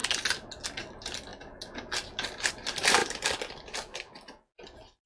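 Plastic wrapper of a Topps Allen & Ginter baseball-card pack crinkling as it is torn open and peeled off the cards. The crackling is dense for about five seconds, then comes as a few separate crackles near the end.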